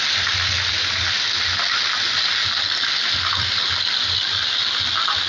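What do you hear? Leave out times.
Heavy rain falling on a wet street: a steady hiss of drops spattering on the pavement and puddles.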